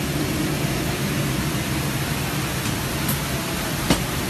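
Steady rush of aircraft cabin air conditioning with a low hum underneath, and a single sharp click about four seconds in.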